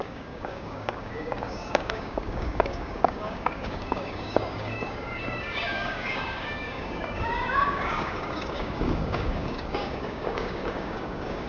Tallinn, Raekoja pl, noon
Tallinn, Raekoja plats, heels, bike, kids, wind, noon
Tallinn, Estonia, April 2011